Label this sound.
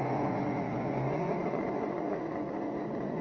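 cat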